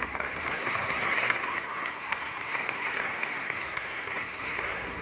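Audience applauding, a dense patter of claps that dies down near the end.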